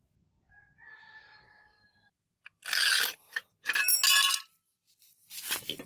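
Steel cleaver blade and a thin metal template plate scraping and clattering on concrete as they are handled: a loud scrape about three seconds in, a longer clatter with a metallic ring about a second later, and another scrape near the end.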